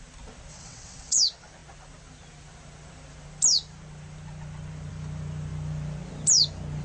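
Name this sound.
white-eye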